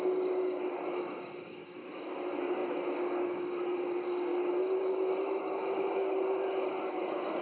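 Airliner engines running, a steady drone with one held tone, dipping briefly in loudness about two seconds in.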